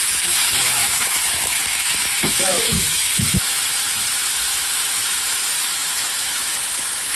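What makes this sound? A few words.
frying meat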